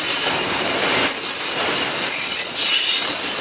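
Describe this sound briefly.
A long train of loaded covered hopper freight wagons rolling past, wheels squealing in high, wavering screeches, with steady rumble and clicks over the rail joints.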